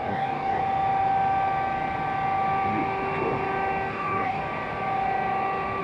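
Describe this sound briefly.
RAS 74.25 CNC folding machine running, a steady mechanical hum with several constant whining tones.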